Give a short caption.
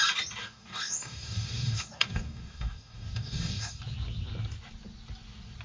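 Anchor rope hauled up by hand through a swivel pulley on a drift boat's anchor arm, raising a pyramid anchor.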